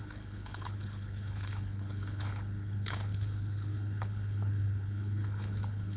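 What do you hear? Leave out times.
Hands digging through loose potting soil in a container and handling harvested sweet potatoes: soil crunching and rustling with scattered sharper clicks.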